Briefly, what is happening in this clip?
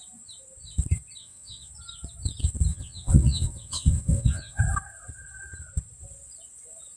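Chickens clucking around a farmyard.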